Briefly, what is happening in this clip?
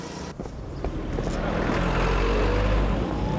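Street ambience with a motor vehicle passing by.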